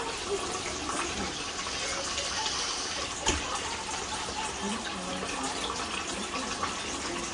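Kitchen sink faucet running steadily, with a single knock about three seconds in.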